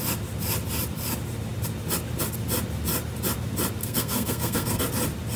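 Pencil scratching on graph paper as an outline is drawn, many short quick strokes, faint.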